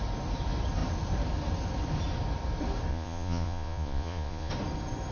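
Hakone Tozan Railway electric train heard from inside the carriage as it pulls into a station: a steady rumble of wheels and running gear with a thin, steady wheel squeal. The noise eases a little near the end as the train slows.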